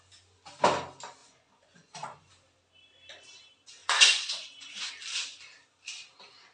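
Scattered knocks and clatter of items being moved and set down on a kitchen counter, mixed with the rubbing of a cleaning cloth as the counter and wall tiles are wiped. The loudest knocks come about half a second in and about three and a half seconds in, with a brief light ringing tone just before the second.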